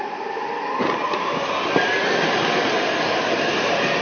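Several indoor go-karts pulling away and passing close. Their motor noise swells about a second in and then holds steady, with a faint high whine.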